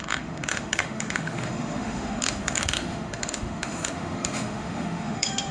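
A metal spoon scraping thick mayonnaise out of a cup and knocking against a glass bowl: a string of short scrapes and clicks, with a few ringing taps on the glass near the end.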